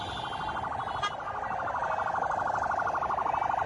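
Siren of a convoy escort vehicle in a fast, rapidly pulsing warble, growing louder over the first couple of seconds and then holding steady. A single short click sounds about a second in.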